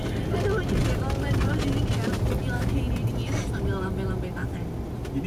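Steady low engine and road rumble heard from inside a car's cabin at slow speed, with indistinct voices over it.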